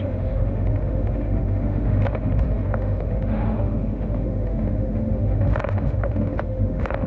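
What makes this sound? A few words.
car interior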